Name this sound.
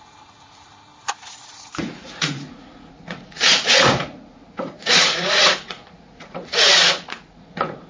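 gasket maker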